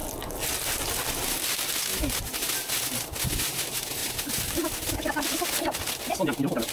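Dry, dead plant stalks rustling and crackling as they are pulled out of a garden bed and gathered up by hand.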